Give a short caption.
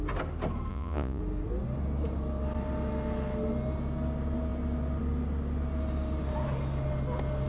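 Skid steer engine running steadily under load while it pushes a manure scraper along a concrete barn alley.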